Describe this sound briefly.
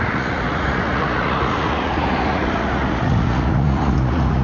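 Street traffic passing: a car goes by.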